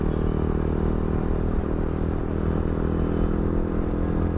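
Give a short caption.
Yamaha R15's single-cylinder engine running on steady throttle while riding.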